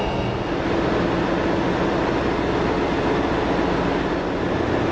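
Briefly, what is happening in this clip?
Steady loud din of ship's engine-room machinery.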